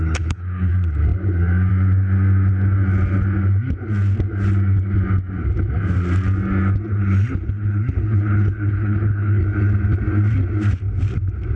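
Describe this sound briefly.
Race jet ski engine running hard at high revs.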